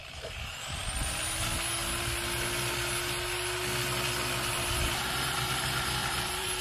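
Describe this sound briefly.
Power sander grinding down Bondo body filler on a truck's body panel.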